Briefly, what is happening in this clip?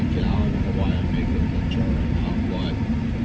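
Road and engine noise inside a moving car's cabin: a steady low rumble.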